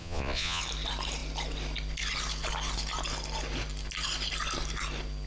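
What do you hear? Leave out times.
Frozen slush ice being chewed and crunched between the teeth, close to a clip-on microphone: irregular crunching throughout, with a few sharp cracks as pieces break.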